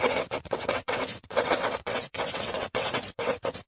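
Felt-tip pen writing on paper: faint, irregular scratching of the tip across the page in short strokes.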